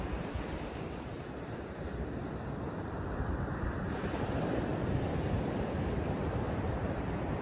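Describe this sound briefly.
Ocean surf breaking and washing up the beach, with wind rumbling on the microphone.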